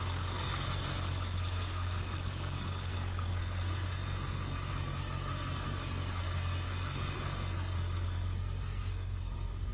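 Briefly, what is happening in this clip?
A 2002 Ford F-350's 7.3 L Power Stroke turbo-diesel V8 idling steadily.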